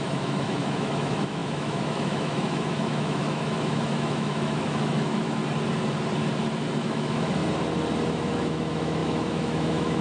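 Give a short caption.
Cessna's piston engine and propeller droning inside the cockpit over a steady rush of air.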